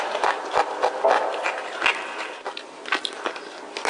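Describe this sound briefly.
Wet slate pieces being bitten and chewed, in quick runs of sharp crunches with short pauses between.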